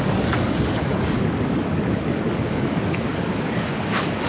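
Shallow surf washing over a sandy beach, with wind on the microphone and a few brief splashes from feet wading in the water.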